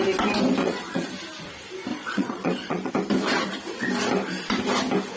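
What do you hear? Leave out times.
Steel spoon scraping and clinking against a metal kadai while thick semolina-and-jaggery halwa is stirred continuously so it does not stick, an irregular run of scrapes and knocks.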